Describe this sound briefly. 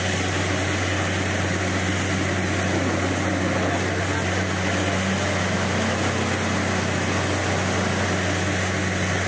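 Truck-mounted borewell drilling rig running at a steady heavy drone, with air, water and rock cuttings blowing out of the bore at the wellhead.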